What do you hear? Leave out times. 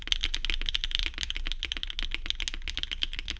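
Fast typing on a Neo65 mechanical keyboard with Sillyworks x HMX Hyacinth V2U linear switches, a carbon fiber plate, no foam and Cherry-profile double-shot ABS keycaps.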